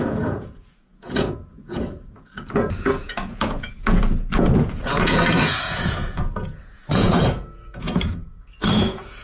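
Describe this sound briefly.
Irregular metal clanks and knocks as galvanized pipe and a coupler are handled and fitted together for a sand-point well.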